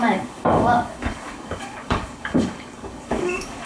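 A few light knocks and handling noises, with a trailing word of speech at the start and faint murmurs between.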